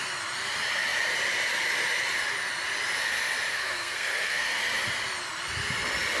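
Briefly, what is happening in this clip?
Electric drill running without a break, spinning a bent nail as a paddle to stir paint in a plastic bucket.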